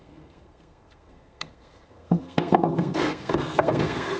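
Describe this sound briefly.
A wooden drawer sliding in and out of a cherry nightstand, wood rubbing on wood along its runners.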